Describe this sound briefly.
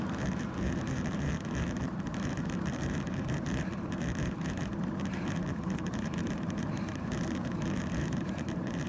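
Steady rumble and rush of wind and tyre vibration on asphalt, picked up by a bicycle-mounted action camera while riding.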